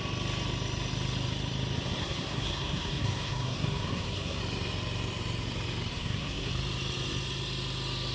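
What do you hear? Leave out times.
Walk-behind petrol concrete saw running steadily, its blade grinding a cut through a concrete sidewalk kept wet with water.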